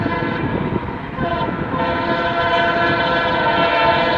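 Horn of an approaching WDP4 diesel locomotive sounding in long, steady blasts. It breaks off briefly about one and a half seconds in, then sounds again.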